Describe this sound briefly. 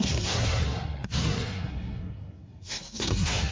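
Aerial fireworks shells bursting one after another, each loud bang trailing off in a long rumbling echo.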